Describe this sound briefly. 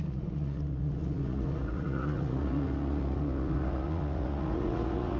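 1990 Fox-body Mustang's 5.0 V8 revving up and down as it is driven hard through an autocross course.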